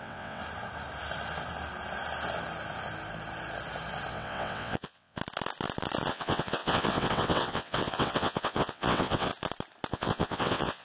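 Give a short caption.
Consumer fireworks fountain (Boomer Fireworks Quicksilver) burning.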